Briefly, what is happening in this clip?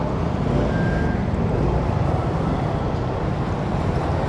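Motorcycle pulling away and riding in street traffic: a steady engine and wind rumble, with the sound of passing traffic.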